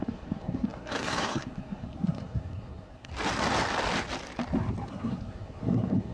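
Plastic bag crinkling as it is handled, in two main bursts about a second and a half and three and a half seconds in, with softer rustling of hands rummaging in the bucket of soil in between.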